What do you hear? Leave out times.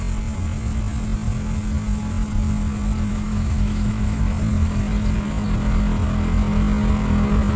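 A low, steady hum that slowly grows louder, with a faint steady high-pitched hiss above it.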